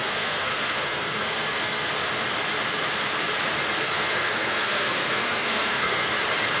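Plastic bag-making machinery running: a steady, even whirring hiss with no clear rhythm or separate clicks.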